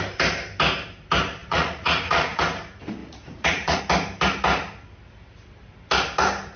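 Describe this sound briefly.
Nails being driven into the wooden panels of a subwoofer cabinet.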